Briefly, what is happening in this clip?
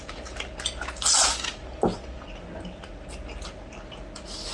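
Metal forks clicking and scraping in glass bowls while instant noodles are slurped and chewed.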